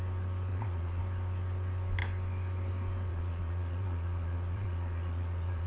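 Steady low electrical hum with a few faint higher steady tones, and a single small click about one and a half seconds in.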